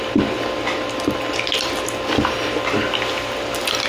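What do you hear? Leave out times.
Eating sounds: a metal spoon clicking sharply against a glass bowl several times, with chewing in between.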